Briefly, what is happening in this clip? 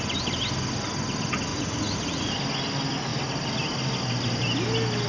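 Outdoor ambience: a steady high-pitched insect drone.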